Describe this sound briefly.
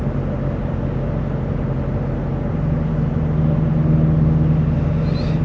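3.0-litre Duramax inline-six turbo diesel idling, heard from inside the cab.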